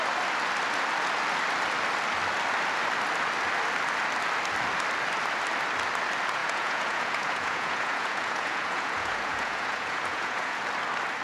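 Large audience applauding in an arena, a steady sustained ovation that holds for the whole stretch and tapers slightly near the end.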